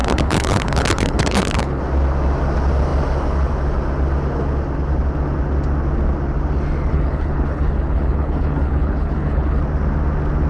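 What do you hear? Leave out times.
Road noise heard from inside a car cruising on a highway: a steady low rumble of engine and tyres.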